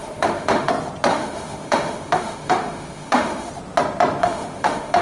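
Marker pen writing on a whiteboard: a quick, irregular run of ticks and taps, several a second, as the tip strikes and strokes the board.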